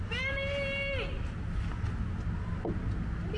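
A person's voice making two drawn-out high-pitched calls: one held at a steady pitch for about a second early on, and a shorter rising-and-falling one near the end. A single sharp click falls between them, over a steady low rumble.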